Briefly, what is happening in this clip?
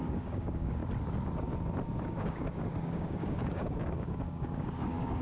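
Yamaha 40 outboard motor running at speed on a small aluminium boat, with wind buffeting the microphone and water rushing past.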